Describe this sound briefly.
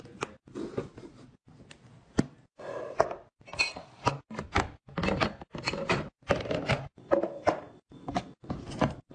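Household items and packaging being handled and set down while restocking.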